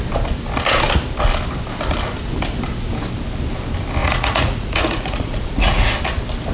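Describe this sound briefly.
A white plastic hand-crank spiralizer and a butternut squash neck being handled and reset on it.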